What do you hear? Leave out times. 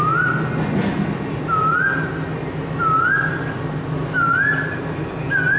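Male Asian koel calling.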